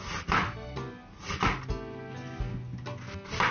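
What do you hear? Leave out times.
Broad-bladed kitchen knife slicing peeled carrots into rounds on a wooden cutting board, each cut a sharp knock of the blade on the wood.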